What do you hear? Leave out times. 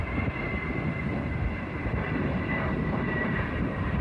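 Jet aircraft engines running: a steady low rumble with a thin turbine whine that slowly falls in pitch.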